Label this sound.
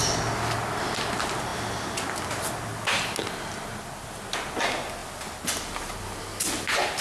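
handling noise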